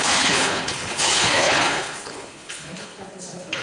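Chalk writing on a blackboard: a series of scratchy strokes, the strongest near the start and around one and a half seconds in, weaker ones near the end.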